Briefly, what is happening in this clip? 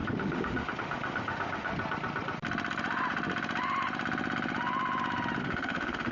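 Two-wheel walking tractor's single-cylinder diesel engine running hard under load as the driving wheels spin to drag a stuck, rice-laden trailer.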